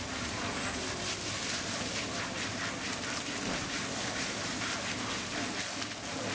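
Water from a garden hose spraying onto an elephant's head and splashing onto its body and the ground below, a steady rush of water.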